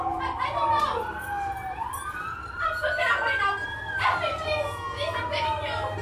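A siren wailing, its pitch slowly falling, rising and falling again, each sweep lasting about two seconds.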